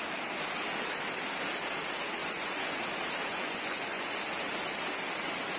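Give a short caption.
Steady rain falling on a canvas circus tent, an even hiss that does not let up.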